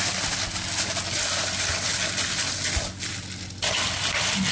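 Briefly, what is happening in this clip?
Pork pieces being mixed by a gloved hand in marinade in a metal bowl: a steady run of wet squishing and small clicks.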